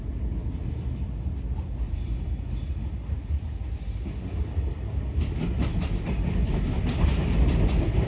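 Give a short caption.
JR Shikoku 2700 series diesel railcar train arriving at a station. Its engine rumble and wheel noise grow louder as it approaches.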